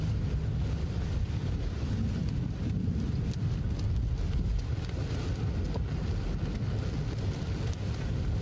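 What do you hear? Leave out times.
Heavy rain beating on a car's roof and windshield, heard from inside the cabin. It is a loud, steady rush with a deep rumble underneath.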